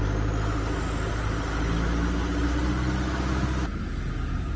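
Motorboat engine running steadily with a low, even drone, its sound shifting slightly about three seconds in.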